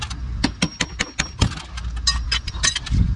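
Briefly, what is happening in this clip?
Metal hand tools clinking and knocking in quick, irregular strikes over a low rumble, the sound of prying out a rotted rim joist.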